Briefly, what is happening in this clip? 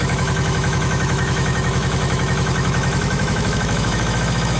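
Small diesel tractor engine running steadily with an even, pulsing exhaust beat.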